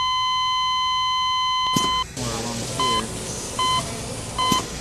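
Hospital heart monitor giving a continuous flatline tone that cuts off about two seconds in. Steady beeps follow, a little under a second apart, with faint muffled voices underneath.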